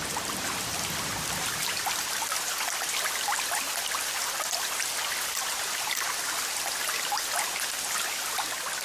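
Rain falling on the still water of a shallow pond: a steady patter with many small separate drops plinking on the surface.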